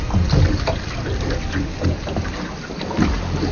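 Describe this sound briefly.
Wind buffeting the microphone and water lapping against a small aluminium boat's hull, with scattered small knocks and splashes.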